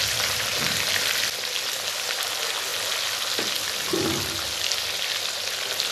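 Catla fish pieces frying in hot mustard oil in a kadhai: a steady sizzle. A metal spatula moves in the pan a few times as the pieces are turned.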